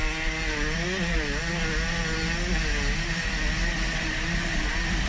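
Dirt bike engine running hard under the rider, its revs dipping briefly about one and a half seconds in and then holding at a steady high pitch.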